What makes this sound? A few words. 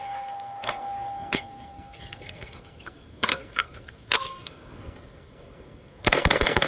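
pistol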